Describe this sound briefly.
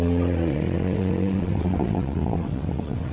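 A Renault Mégane hatchback drives past close by.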